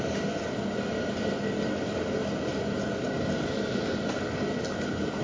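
Steady hum of a shop heater's fan, with a thin, even whine over it. A few faint ticks come from the piston ring being fitted into the iron cylinder bore.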